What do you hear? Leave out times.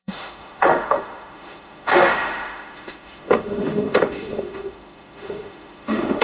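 Metal clicks, knocks and scrapes of a MacDon draper header's reel cam being worked with a multi-tool as the lock pin is pulled and the cam is turned to position four.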